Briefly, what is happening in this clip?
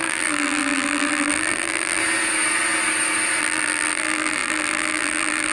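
FPV quadcopter's electric motors and propellers whining steadily, the pitch stepping up and down several times as the throttle changes.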